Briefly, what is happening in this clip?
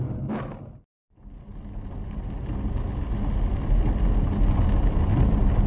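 Steady low rumble of a vehicle's engine and tyres on a wet road, heard from inside the vehicle, growing louder after a brief gap of silence.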